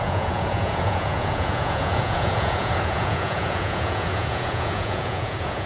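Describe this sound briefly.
The four Honeywell LF507 turbofan engines of an Avro RJ100 running as the jet moves past on the runway. It is a high whine of several steady tones over a rumble.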